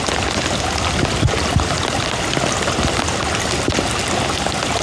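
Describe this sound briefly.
A thin trickle of water running and splashing over a mossy rock ledge into a shallow muddy stream: a soft steady rush with irregular drips and plinks.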